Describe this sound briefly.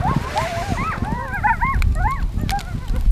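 A pack of coyotes howling together, several voices overlapping in long wavering howls.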